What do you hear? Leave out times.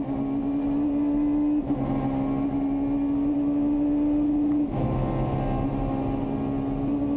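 Peugeot 306 Maxi kit car's 2.0-litre four-cylinder engine heard from inside the cabin, revving hard and climbing through the upshifts.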